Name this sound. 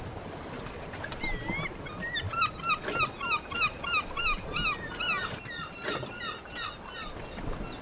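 bird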